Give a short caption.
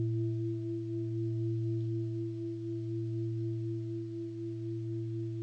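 A singing bowl ringing out after being struck.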